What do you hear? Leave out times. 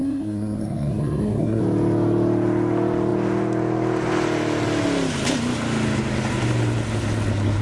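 Camaro GT1 race car's V8 engine accelerating hard.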